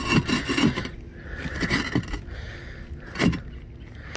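Loose concrete roof tiles clacking and scraping as they are walked on, in short clusters, with one louder knock about three and a half seconds in. The tiles shift underfoot because they sit much looser than they should.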